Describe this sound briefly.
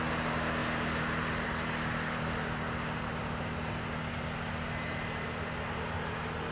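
Airbus A320 jet engines during the landing rollout: a loud, steady roar as the airliner decelerates on the runway.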